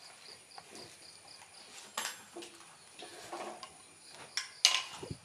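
A few scattered light knocks and clinks from handling the newly fitted steel well door, with one duller thud about five seconds in. Crickets chirp steadily and faintly underneath.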